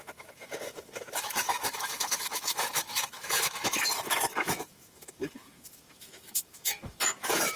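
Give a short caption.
Metal parts of a brass table lamp clinking and knocking as it is taken apart by hand.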